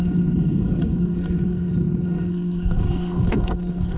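Steady low motor hum from a small fishing boat, over an uneven low rumble of water and wind on the microphone; a single sharp click about three and a half seconds in.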